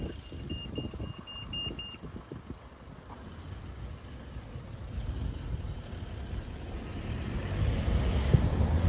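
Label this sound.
crossing signal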